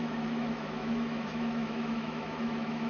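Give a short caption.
A cordless die grinder with a carbide burr grinding out a cast-iron engine port, running steadily with a low hum.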